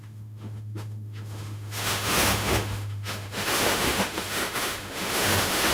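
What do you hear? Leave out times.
Rustling and scuffing as a foam mattress and its loose plastic wrapping are handled and pulled into place on a bed frame, coming in uneven surges, with a few sharp knocks.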